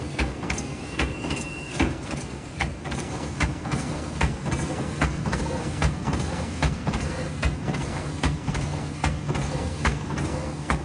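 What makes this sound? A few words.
bag-making machine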